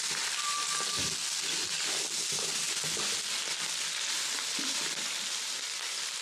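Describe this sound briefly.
Beef and green vegetables sizzling as they are stir-fried in a large steel wok, with a wooden spatula scraping and knocking against the pan.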